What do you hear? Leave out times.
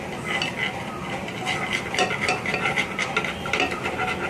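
A thin stick stirring baking powder into molten brown sugar in a nonstick frying pan, scraping and ticking against the pan.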